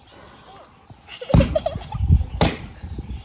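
Cast iron wok knocked against the dirt ground to shake out burnt wheat-straw ash: two sharp knocks, about one and a half seconds in and a second later, the first the loudest. The ash is sticking and won't knock out.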